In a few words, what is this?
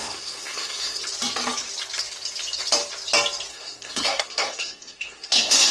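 frying fish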